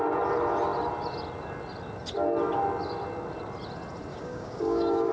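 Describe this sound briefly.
Five-chime K5LA air horn on an approaching Amtrak locomotive, sounding a grade-crossing signal.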